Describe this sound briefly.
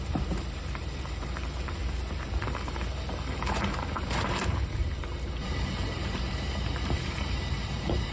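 A pot of radish and kelp broth boiling steadily with a bubbling, pattering sound. Scattered light clicks and a few knocks come through, mostly early on, from wooden chopsticks and ingredients going into the pot.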